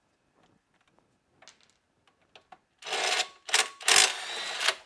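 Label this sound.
power tool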